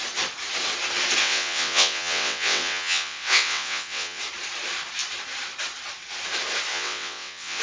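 Paper towel rustling and crinkling in the hands as a small chainsaw part is wiped clean, with many small crackles and a few sharper ones.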